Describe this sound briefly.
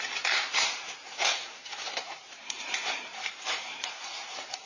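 Band-type piston ring compressor being handled and fitted around a piston: light metallic rustling and scraping with a few sharp clicks.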